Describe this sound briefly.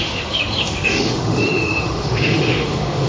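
Several songbirds singing and calling at once, a dense chorus of quick chirps and whistles over a low steady rumble.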